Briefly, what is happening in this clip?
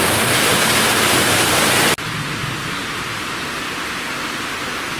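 Rushing water of a small waterfall falling over sandstone rocks close by, a loud, steady rush.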